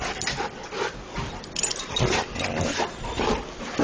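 Dogs breathing and moving about close to the microphone: soft, uneven noises with a few light clicks.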